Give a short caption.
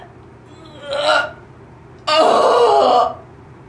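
A woman yawning theatrically out loud: a few short vocal sounds, one sliding down in pitch.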